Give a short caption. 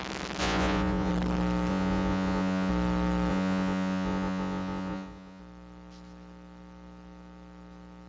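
Electrical mains hum in the sound system: a few crackling clicks and a burst of static.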